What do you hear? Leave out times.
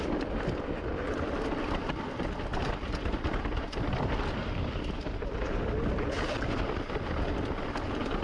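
Mountain bike riding over wet, puddled trail, heard on a bike-mounted or rider-worn camera: a loud, steady rumble of wind on the microphone and tyres on the ground, with frequent knocks and rattles from the bike over bumps and a wavering hum throughout.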